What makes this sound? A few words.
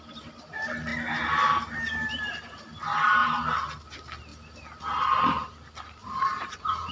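chicken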